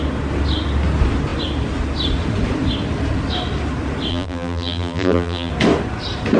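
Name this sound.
household sounds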